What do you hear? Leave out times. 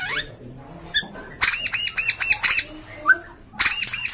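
White-rumped shama (Bornean murai batu) singing hard: a loud, varied run of rattles, rapid trills and whistles.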